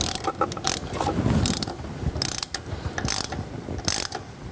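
A 1/8 NPT tap being turned by hand with a tap wrench, cutting threads into an aluminium intake manifold. Faint, sharp clicks repeat a little more often than once a second.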